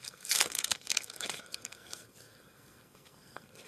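Foil trading-card pack wrapper crinkling and tearing as the pack is opened, a flurry of crackly rustles in the first second and a half, then only faint handling of the cards.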